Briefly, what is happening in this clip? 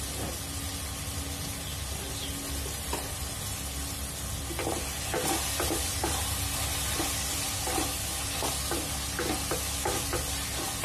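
Tomatoes and meat sizzling in an open pressure cooker while a wooden spatula stirs them, clacking and scraping against the pot.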